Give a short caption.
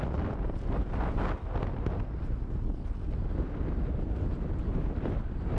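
Wind buffeting the microphone of a helmet-mounted GoPro as a mountain bike descends a loose dirt trail, with tyres crunching over the dirt and the bike rattling over bumps. The low rumble is steady.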